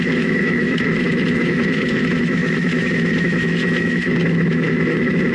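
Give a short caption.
Motorcycle engine running at a steady cruise, heard from a camera on the bike, with wind noise over it and a steady high whine above the engine hum.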